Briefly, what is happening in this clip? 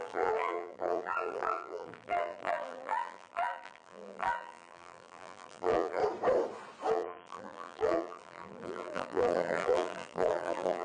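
Tibetan mastiffs fighting, barking and yelping in quick, near-continuous short calls.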